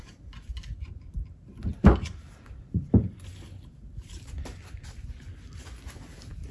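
Metal clunks and clicks of a shift selector rail and fork being worked out of a Volvo M40 gearbox case, with a heavy knock about two seconds in and two more just after three seconds.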